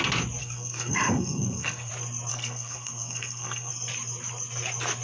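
Night insects, crickets, trilling steadily on one high continuous tone. Just after the start comes a sudden loud clatter, and about a second later a shorter rasping sound.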